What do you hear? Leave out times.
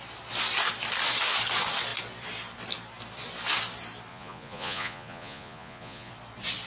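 Dry leaves and a dry twig rustling and crackling in short bursts as a baby monkey handles and mouths the stick.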